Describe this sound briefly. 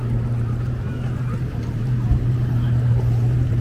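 Boat engine idling with a steady low hum.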